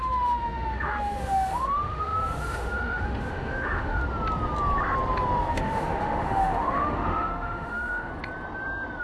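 Police siren wailing, its pitch rising slowly for about two seconds and falling for about three, over and over, over a low rumble.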